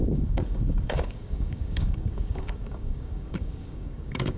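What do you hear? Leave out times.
A series of sharp knocks and clicks over a low rumble.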